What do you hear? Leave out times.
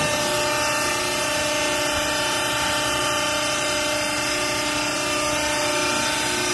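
Hydraulic power unit of a vertical clothing baler running with a steady machine hum.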